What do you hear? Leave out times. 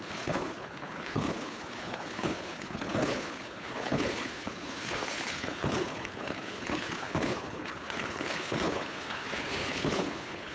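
Many fireworks going off at once.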